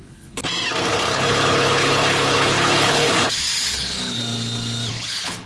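A power tool's electric motor runs steadily, stops, and a second run of different pitch follows. The second run winds down shortly before the end.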